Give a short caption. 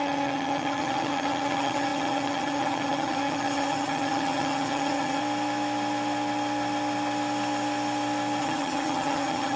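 Brother sewing machine's motor starting up and running at a steady speed with a steady whine, driving the bobbin winder as the bobbin fills with thread.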